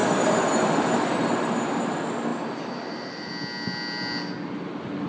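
Shinkansen trains at the platform: the running noise of an N700-series train, fading, then a 500-series Shinkansen pulling in slowly. A high whine starts about two and a half seconds in and cuts off a couple of seconds later as the train comes to a stop, leaving a steady low hum.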